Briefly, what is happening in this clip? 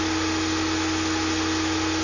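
RAID drill rig running steadily as its auger turns down into the snow, a constant mechanical hum.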